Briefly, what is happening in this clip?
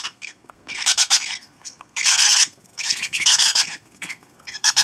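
Hand-raised baby parrot chicks (yellow-sided conures with a lovebird and a parrotlet) squawking.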